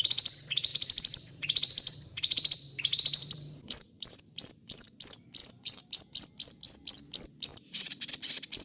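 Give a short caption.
A songbird's harsh, fast rolling trills and rapid chattering notes, loud. The segments are spliced together with abrupt cuts and short silent gaps.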